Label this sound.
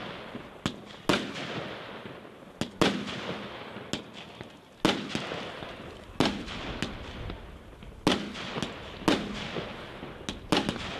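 fireworks cake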